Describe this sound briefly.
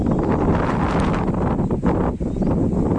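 Strong, gusty cyclone wind buffeting the microphone, with trees and leaves rustling.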